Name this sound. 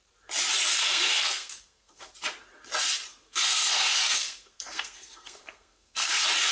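knife cutting paper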